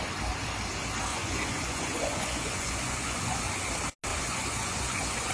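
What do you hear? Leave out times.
Bus terminal ambience: a steady low rumble from large bus engines.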